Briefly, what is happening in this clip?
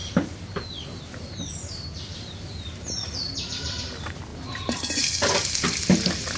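A few sharp knocks and scattered clatter, with farm-animal calls in the background.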